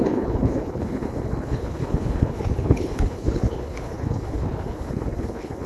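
Wind buffeting the microphone: a low, unsteady rumble over a faint outdoor hush, with no distinct events.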